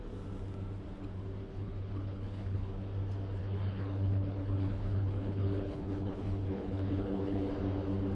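Cessna Grand Caravan EX floatplane's single Pratt & Whitney PT6A-140 turboprop at takeoff power: a steady propeller drone that grows gradually louder during its takeoff run across the water.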